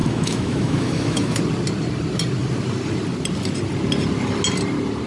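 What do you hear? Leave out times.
Steady roadside traffic noise with indistinct voices in the background, and occasional light clicks of a metal spoon on a glass plate.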